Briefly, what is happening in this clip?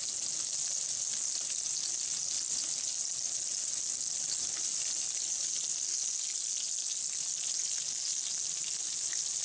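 Hot oil in a frying pan sizzling steadily around breaded cutlets as they shallow-fry: a dense, even hiss with fine crackling.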